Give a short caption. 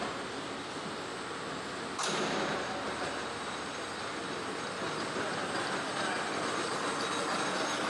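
Plastic film production line running: steady mechanical whir and rattle of its electric gear motors and rollers.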